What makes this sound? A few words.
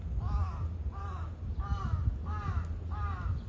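crow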